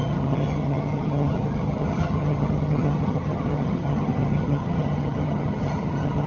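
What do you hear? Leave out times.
Steady running noise of a Siemens C651 metro car heard from inside the cabin: the wheels rumble on the rails with a rough, grinding edge. The uploader puts this down to rough wheels, probably flats, though he doubts it sounds like flats.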